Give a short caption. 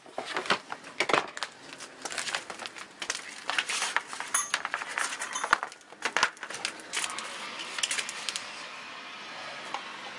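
Handling noise as Makita rotary hammers are lifted out of their plastic carrying cases and set down: irregular clicks, knocks and clatter of hard plastic, with cords being moved.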